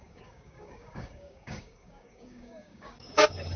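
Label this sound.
train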